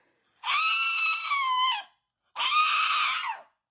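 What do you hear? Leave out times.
Pug dog howling.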